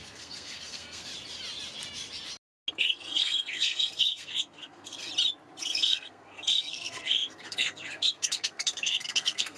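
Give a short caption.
Small parakeets chirping softly.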